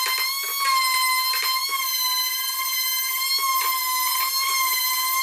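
Electric palm sander running on wood with 120-grit sandpaper: a steady, high motor whine whose pitch wavers slightly as it is pressed into the work. Irregular short knocks come from the pad scuffing against the box's edges.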